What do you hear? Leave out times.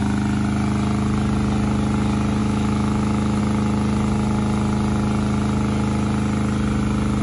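Diesel pickup truck engine held at steady high revs through a burnout, its rear tyres spinning and smoking on the pavement. The engine note stays at an even pitch throughout, with little rise or fall.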